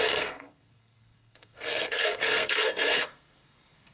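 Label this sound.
saw file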